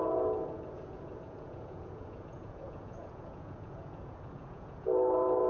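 Nathan K5LA five-chime air horn of an Amtrak GE P42DC locomotive sounding a chord of several notes: one long blast ends about half a second in, and a second long blast begins near the end.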